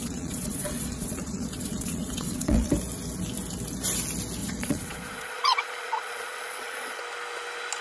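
Battered bluegill and crappie fillets sizzling in hot vegetable oil and butter in a skillet, a steady frying hiss. A sharp knock about two and a half seconds in.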